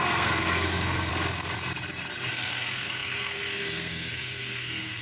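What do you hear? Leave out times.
A few light hammer taps on the steel upper shock mount.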